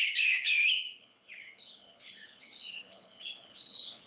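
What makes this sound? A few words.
magpie-robin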